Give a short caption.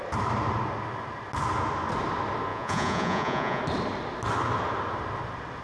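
A volleyball being struck by hands and bouncing off the walls of an enclosed racquetball court during a wallyball rally.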